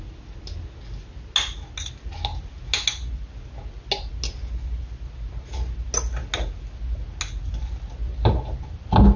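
A metal spoon clinks and scrapes against a small glass beaker while mashing raspberries, giving irregular sharp ticks. Near the end come two heavier, duller knocks.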